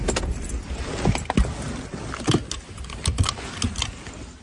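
Car keys jangling and clicking as they are worked loose from where they are stuck beside the handbrake, in irregular clinks that thin out near the end.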